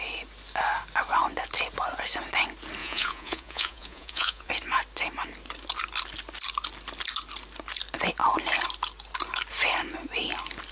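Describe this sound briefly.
Close-miked gum chewing.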